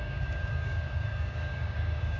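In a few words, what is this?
train horn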